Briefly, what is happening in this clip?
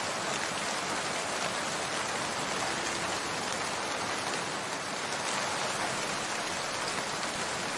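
Steady, heavy rain falling, a dense even hiss of drops on surfaces.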